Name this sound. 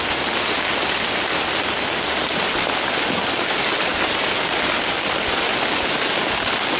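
rain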